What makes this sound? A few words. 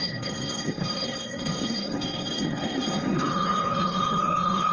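miniature train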